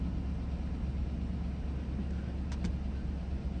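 Car engine idling steadily, heard from inside the cabin as a low even hum, with a couple of faint clicks about three seconds in.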